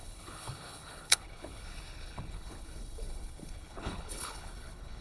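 Steady low rumble of wind and water around a fishing boat on open water, with one sharp click about a second in.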